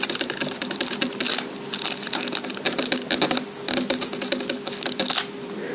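A cotton pad rubbing a sheet of nail transfer foil onto a nail, the thin foil crinkling and scratching in quick repeated strokes. The rubbing stops about half a second before the end.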